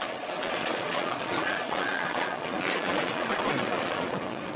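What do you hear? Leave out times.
Narrow-gauge steam train rolling slowly, its wheels clicking over the rail joints.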